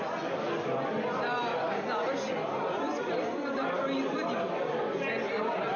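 Speech over background chatter from other people in a large room.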